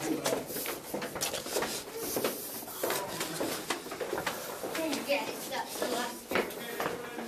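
Indistinct talk of people's voices, with frequent short clicks and knocks throughout.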